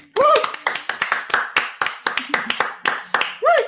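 Two people clapping quickly, about five claps a second, with a rising-and-falling cheering call about half a second in and another near the end.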